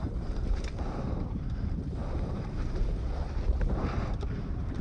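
Wind rumbling on the microphone of a camera mounted on a mountain bike descending fast, with tyres rolling over a dry dirt trail and scattered clicks and knocks from the bike.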